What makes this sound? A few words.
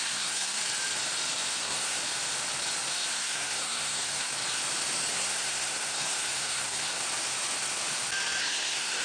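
chainsaw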